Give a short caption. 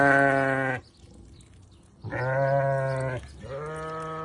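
Sheep bleating.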